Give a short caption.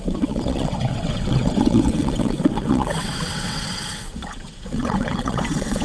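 A scuba diver breathing through a regulator underwater.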